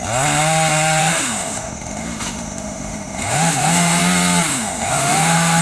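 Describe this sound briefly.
Two-stroke chainsaw idling, blipped up to high revs several times in short bursts.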